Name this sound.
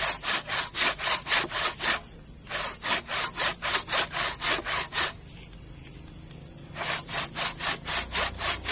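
handsaw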